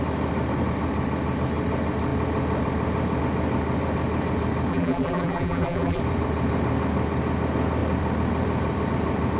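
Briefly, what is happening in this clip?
Cab of a 1999 NovaBus RTS transit bus, its Cummins ISC inline-six diesel engine running steadily, heard from on board.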